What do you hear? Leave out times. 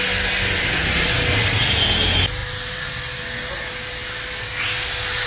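High whine of an electric motor running, over a steady hum and hiss.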